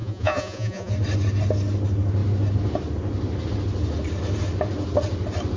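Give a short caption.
Metal tongs scraping and clicking against a nonstick frying pan as fried onion and garlic are scraped out into a glass bowl.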